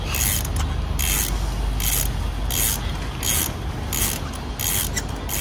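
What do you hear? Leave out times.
Ratchet wrench clicking in short bursts as it is swung back and forth on a spark plug socket, loosening a spark plug.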